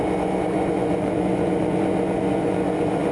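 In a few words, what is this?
paramotor engine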